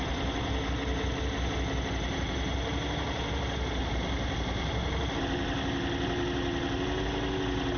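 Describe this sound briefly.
Engine of a small seine boat running steadily.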